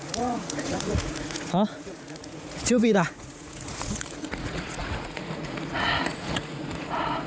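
Swarm of giant honey bees (Apis dorsata) buzzing in a steady low hum around their nest while it is being smoked, with a couple of short noisy bursts in the second half.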